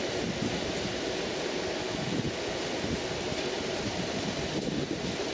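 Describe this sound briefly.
Steady rushing noise of wind on the microphone.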